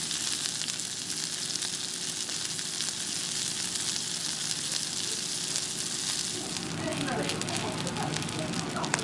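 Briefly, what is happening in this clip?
Wagyu hamburger patties sizzling on a hot cast-iron grill pan, a dense steady sizzle.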